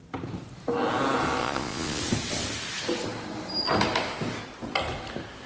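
An apartment door being opened: a long scraping, rubbing noise lasting a few seconds, with several sharp clicks and knocks of the door hardware.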